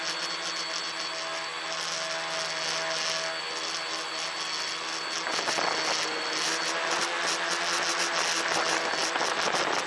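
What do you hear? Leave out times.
Tricopter's electric motors and propellers buzzing steadily, picked up close by the microphone on board.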